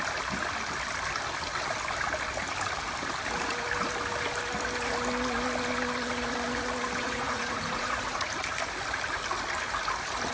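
Running water babbling steadily, with a faint steady hum that comes and goes and a small click about eight and a half seconds in.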